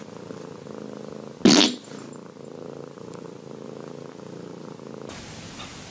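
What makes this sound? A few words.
cat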